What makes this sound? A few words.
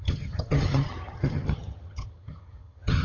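basketball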